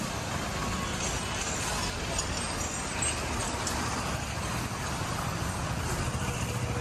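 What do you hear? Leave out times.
Steady motor-vehicle noise: an engine running with road rumble.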